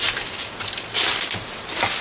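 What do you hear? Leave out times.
Irregular puffs of breath blown into a smouldering tinder bundle, with the dry fibres rustling and crackling, to bring the ember to flame.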